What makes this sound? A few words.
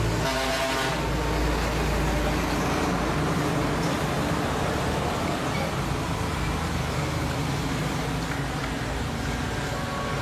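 traffic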